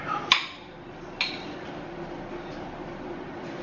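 Two sharp clicks from a small seasoning jar being opened by hand, about a second apart, the first louder with a brief ring. A steady low hum runs underneath.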